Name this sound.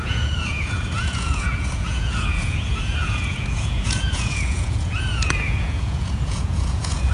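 bird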